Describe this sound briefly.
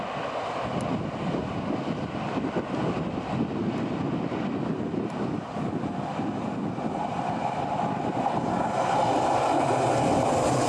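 KiHa 85 series diesel express train passing close by.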